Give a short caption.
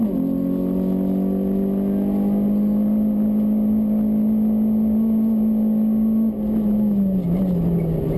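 Peugeot 106 S16's four-cylinder engine heard from inside the cabin under hard driving, loud and steady for long stretches.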